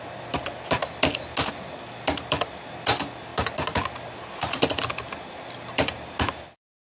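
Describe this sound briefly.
Typing on a slim white low-profile computer keyboard: quick, irregular key clicks in bursts with short pauses.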